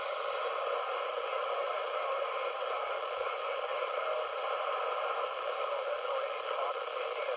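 Steady hiss from an Icom ID-5100 FM mobile radio's speaker with the squelch fully open on the 2 m band, tuned to the AO-85 satellite downlink. The open squelch lets the receiver's noise through so a signal too weak to break the squelch can be heard.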